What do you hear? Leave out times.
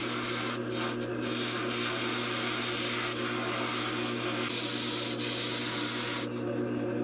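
Grizzly wood lathe motor running steadily at about 540 rpm while a hand-held turning tool shaves a spinning foam casting blank, a continuous scraping hiss over the motor's hum.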